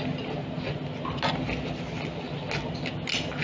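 Close-up mouth sounds of a person chewing roast pork, with a handful of short, sharp clicks in the second half, the loudest about three seconds in, over a steady low hum.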